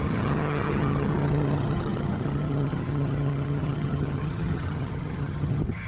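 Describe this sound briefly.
Street traffic.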